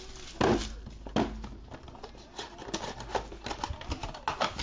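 Hands opening a cardboard trading-card box and handling its contents: rustling and crinkling of card and packaging with a run of sharp knocks and clicks, the loudest a little over half a second in and a quick pair near the end.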